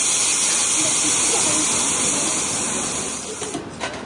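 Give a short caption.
Steam train letting off steam.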